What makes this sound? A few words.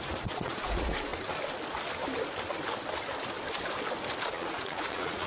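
ambient noise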